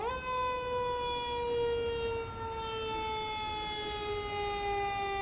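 Fire pumper truck's siren winding up. The pitch climbs quickly right at the start, then falls slowly and steadily in one long wail.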